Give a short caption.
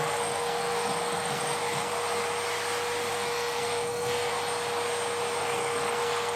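Vacuum cleaner running steadily, a constant rush of air with a steady whine, as its hose sucks up clumps of cut hair from a wooden floor.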